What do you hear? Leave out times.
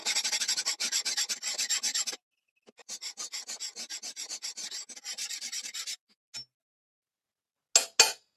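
Hand file scraping along the edge of a steel knife blade cut from a plough disc and clamped in a vise: runs of quick rasping strokes broken by short pauses, with a faint steady ring under the longer runs. The steel is still annealed, and the edge bevel is being filed in by hand before hardening.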